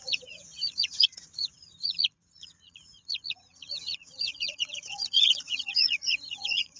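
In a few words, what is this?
chick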